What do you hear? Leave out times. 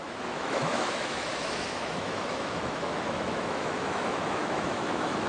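Ocean surf.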